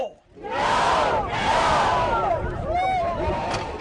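Call-and-response shouting at a rally: a man shouts a brief call and the crowd answers with a loud, sustained mass shout of many voices that fades away near the end.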